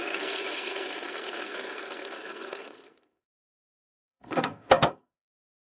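Dromedary camel's rasping, rattling call lasting about three seconds, then a deer's short calls, three in quick succession about a second later.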